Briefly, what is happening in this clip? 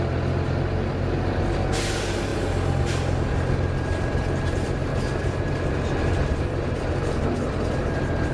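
Volvo B9TL double-decker bus's six-cylinder diesel engine and driveline running under way, heard inside the passenger saloon, with a steady low drone and a whine that rises in pitch as the bus picks up speed.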